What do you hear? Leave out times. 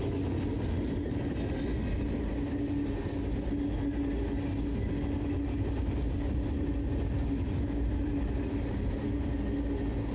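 Norfolk Southern freight train's hopper cars rolling past, a loud, steady running noise of wheels on rail with a constant hum.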